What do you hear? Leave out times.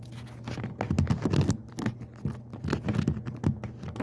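Irregular knocks, thunks and scrapes of handling and work inside the cabinet under a stainless steel kitchen sink, over a steady low hum.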